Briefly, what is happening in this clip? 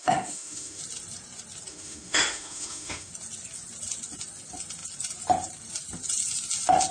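Butter melting and sizzling in a nonstick saucepan as a spatula stirs it, the spatula knocking against the pan several times.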